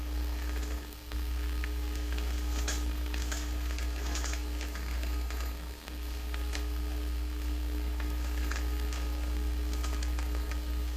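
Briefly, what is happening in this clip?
Computer keyboard typing, scattered runs of key clicks, over a steady electrical mains hum that is the loudest thing throughout.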